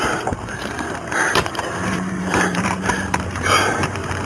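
Handling noise on a body-worn camera as an officer moves with a rifle held against it: clothing and gear rubbing and rattling, with a sharp knock about one and a half seconds in.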